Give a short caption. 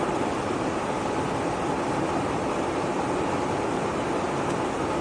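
Steady, unchanging noise of engines and rushing air inside a KC-135 Stratotanker in flight.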